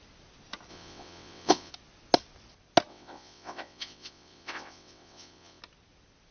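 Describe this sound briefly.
Machete blade chopping into wooden sticks: sharp single chops at irregular intervals, some coming in quick twos and threes, with lighter knocks of sticks being handled between them.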